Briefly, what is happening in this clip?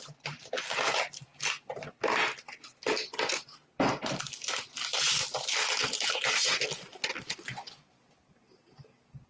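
Trading-card packs and their box being torn open by hand: a string of crinkling and sharp crackles of wrapper and cardboard.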